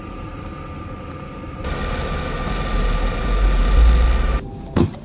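Laser marking machine running, a high hiss with a low rumble under it for about three seconds, stopping abruptly, followed by two sharp clicks.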